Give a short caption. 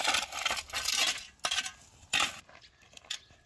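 Steel shovel blade scraping and chopping into dry, stony soil as earth is shovelled back into a planting hole, with grit and pebbles rattling off the blade.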